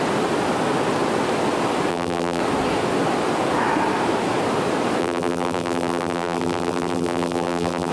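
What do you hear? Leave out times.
Pouring rain on the roof of a covered arena, heard from beneath as a loud, steady, unbroken hiss.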